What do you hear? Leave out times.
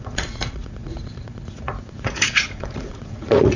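Light clicks and taps of trading cards and clear plastic card holders being handled and set down on a table.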